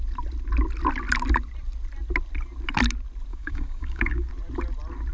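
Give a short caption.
Lake water slapping and splashing against a waterproof camera housing at the surface, with low wind rumble.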